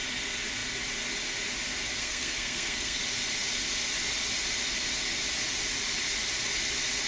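Hot air rework gun blowing a steady hiss of hot air onto a small chip on a laptop logic board to melt its solder for removal. The hiss stops abruptly near the end.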